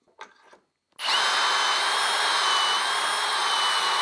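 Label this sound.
cordless drill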